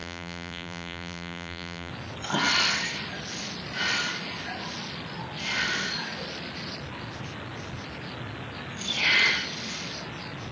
Sound effects > Human sounds and actions
Rachel's Hard at Work
The office was quiet, the kind of quiet that made the tick of a wall clock sound like a hammer. Afternoon sunlight poured through the blinds in narrow gold stripes, painting her desk in light and shadow. The hum of the city below was distant, like a forgotten memory. She leaned back in her chair, eyes closed, exhaling slowly. The tension of the day pooled at the base of her spine and radiated outward — dull, warm, insistent. The pressure behind her temples finally broke like a storm giving way to rain. A gasp escaped her, unbidden, as something deep inside her unclenched. The sound echoed softly off the glass partitions, curling around the edges of the room like smoke. Her breath caught, then came again — staggered, sharper. It was relief, release, a wild and private moment wrapped in steel and drywall. She didn’t move. Just let herself feel. The cool air kissed her skin; the polished desk beneath her hand felt like marble. Outside, someone coughed in a hallway.
solo, work, orgasm, vocal, female, public, moaning